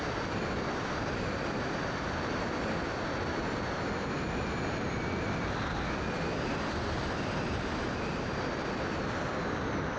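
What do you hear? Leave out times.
Wind rushing over the onboard camera of an FPV model aircraft in flight, with the steady whine of its electric motor.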